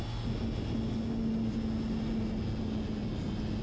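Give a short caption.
Onboard sound of an F3A Explorer RC aerobatic model in flight: its motor and propeller drone steadily under wind rush over the camera.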